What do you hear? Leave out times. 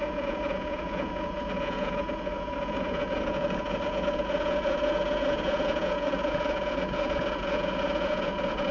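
Homemade band saw running and cutting through a small wooden block, a steady whirring with a constant whine.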